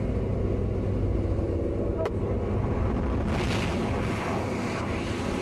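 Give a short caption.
Wind rushing and buffeting over a helmet-mounted camera's microphone during a parachute descent under an open canopy. The noise is loud and steady.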